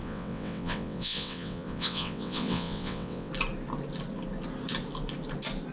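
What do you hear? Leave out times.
A person eating air-fried chicken close to the microphone: biting and chewing.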